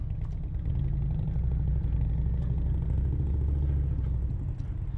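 Motorcycle engine running steadily at low revs, its low end easing off about four and a half seconds in.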